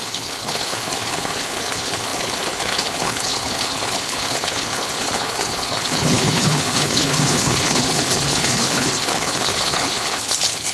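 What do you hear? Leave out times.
Raw bacon strips sizzling in a nonstick frying pan. The sizzle starts faint and grows steadily louder as the pan heats.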